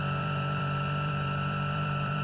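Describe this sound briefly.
Motorcycle engine running at road speed.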